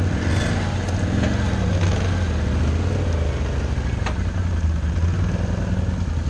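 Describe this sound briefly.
Can-Am Outlander ATV engine running under load on a rough trail, its revs rising and falling repeatedly, with short clattering knocks from the machine jolting over bumps.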